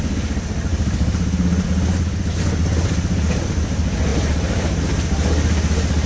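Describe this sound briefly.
ATV engine running steadily under way, a constant low drone with a steady hiss of noise over it.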